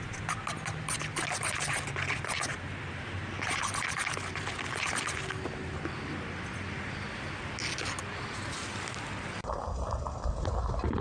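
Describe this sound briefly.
A metal spoon stirring and clinking against the inside of a steel camping mug, in many short irregular ticks, over a steady faint hiss.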